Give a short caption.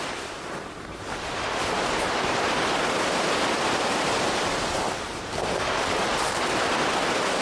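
Sea waves breaking and washing in.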